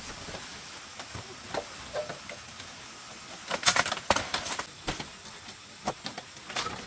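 Dry palm-leaf thatch rustling and crackling as it is pushed and pulled by hand into a bamboo-framed roof, with scattered sharp clicks and a louder burst of crackling about three and a half seconds in.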